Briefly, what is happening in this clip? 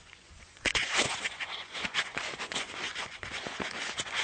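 Footsteps through dry grass, with rustling and knocking from the camera being handled and brushed against clothing.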